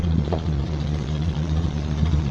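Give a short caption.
A wooden fishing boat's engine running steadily under way, a low, even drone.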